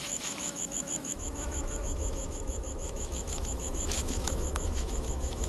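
An insect chirping in an even, high-pitched pulse of about seven chirps a second, with a low rumble coming in about one and a half seconds in.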